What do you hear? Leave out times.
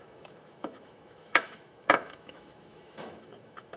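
Plastic push-pin retainer clips being pressed into a plastic splash-shield cover, each seating with a sharp snap.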